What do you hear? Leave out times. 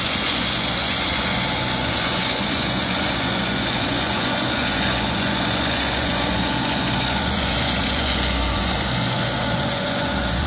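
Tractor engine and onion-lifting machinery running steadily, a low engine hum under a loud high rattle and hiss.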